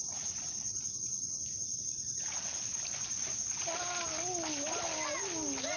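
Water splashing as a person swims through a shallow river, over a steady high hiss. From about four seconds in, a child's voice calls out with a wavering pitch.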